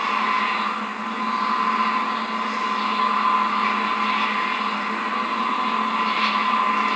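Steady whirring hum of the small electric motor in a scratch-built N gauge model tamper as it creeps along the track.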